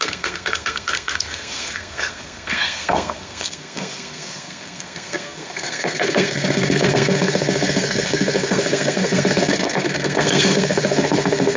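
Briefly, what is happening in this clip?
Hand sanding of a heat-treated steel knife blade with 1500-grit wet-or-dry sandpaper on a wooden block.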